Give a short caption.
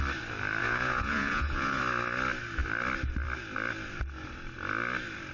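Youth racing quad's engine running hard, its pitch rising and falling as the throttle is worked.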